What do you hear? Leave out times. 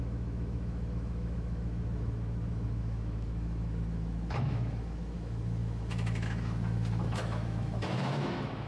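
Maserati Quattroporte's 4.2-litre V8 running at a steady idle as the car creeps onto an inspection lift, with a few knocks along the way.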